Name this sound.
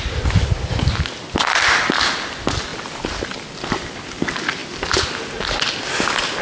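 footsteps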